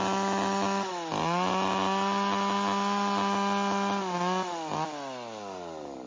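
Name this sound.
chainsaw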